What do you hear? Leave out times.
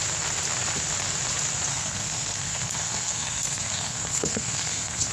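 Light rain pattering steadily, with scattered small taps and clicks.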